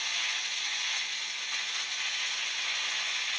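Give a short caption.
Electric arc from an electrode into a cup of salt water, burning with a steady harsh hiss and crackle as the water is split and the hydrogen ignites.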